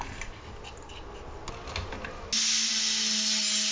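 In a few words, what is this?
circular saw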